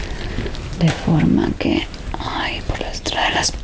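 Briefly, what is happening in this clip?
An elastic bandage being handled and wrapped close to the microphone: fabric rustling, crinkling and rasping, with scattered sharp clicks and soft whispers.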